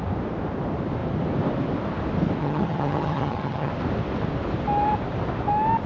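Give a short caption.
Airflow rushing over the microphone of a paraglider pilot in flight, with a variometer's short beeps.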